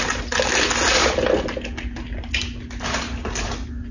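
Paper food wrapper crinkling and rustling as it is opened and pulled away from fried pickles. The crinkling is thick for about the first second and a half, then thins to a few lighter rustles.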